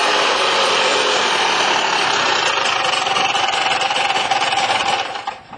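Highly modified 1984 Honda ATC 250R two-stroke engine running steadily, then cutting off near the end.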